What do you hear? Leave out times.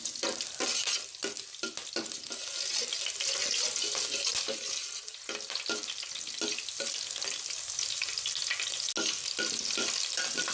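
Whole spices and green chillies sizzling in a little hot oil in a stainless steel pot, stirred with a spoon that scrapes and knocks against the pan.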